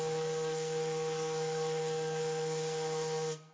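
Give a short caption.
Brass fog-signal whistle blowing a long, loud, steady blast on compressed air: the timed fog signal.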